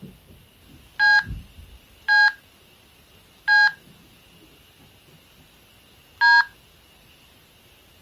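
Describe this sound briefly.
Sendo S360 mobile phone keypad beeps as its buttons are pressed: about two dozen short, evenly pitched beeps at irregular intervals, some in quick succession.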